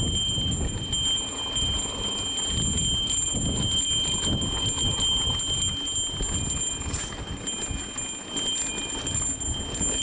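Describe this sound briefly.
Trail bell on a mountain bike ringing and jingling steadily as the bike descends, over a shifting low rumble from the rolling bike on the dirt trail.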